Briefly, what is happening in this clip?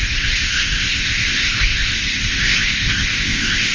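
A steady outdoor chorus of insects, high-pitched and full of short repeated chirps, over a low rumble.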